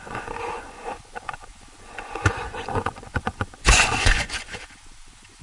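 Handling noise of a camera being moved against clothing and grass, rustling and clicking, with two sharp knocks about three and a half seconds in as it comes to rest on the ground.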